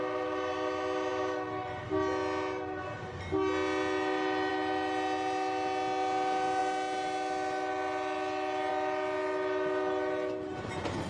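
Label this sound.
freight train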